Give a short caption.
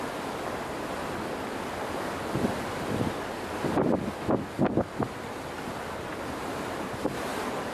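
Wind buffeting the microphone in gusts over a steady rush of open sea water, heard from the deck of a moving ship.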